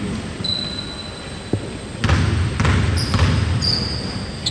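Basketball being dribbled on a gym's hardwood court, about three bounces roughly half a second apart midway through, each with a hollow echo, along with short high-pitched sneaker squeaks.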